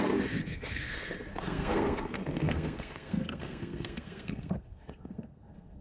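Clicks and knocks of hands handling fittings in a kayak's pedal-drive well, over a rushing noise with irregular swells that drops away about four and a half seconds in, leaving only faint ticks.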